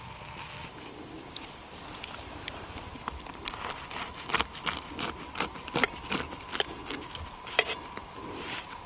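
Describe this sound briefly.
A pancake sizzling steadily in hot oil in a black frying pan.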